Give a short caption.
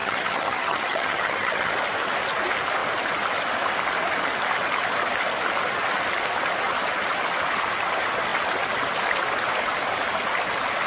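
A rocky stream rushing and splashing over stones in a steady, even wash of running water.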